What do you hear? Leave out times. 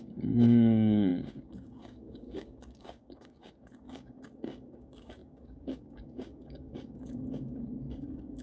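Close-up chewing of a mouthful of corn flakes in milk, with many sharp crunches throughout.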